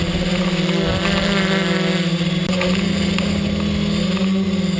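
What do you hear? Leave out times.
XAircraft X650 V4 quadcopter's four electric motors and propellers humming steadily, heard from the camera on the craft.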